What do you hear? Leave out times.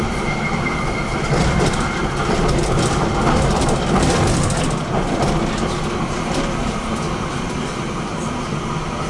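BN GTL8 articulated tram running on its rails with a steady rumble.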